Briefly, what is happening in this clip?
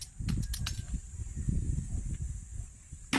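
Sharp knocks and cracks of a bolo knife striking sisi shells, a handful spread through.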